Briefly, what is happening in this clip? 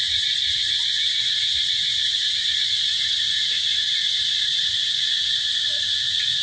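Steady chorus of insects.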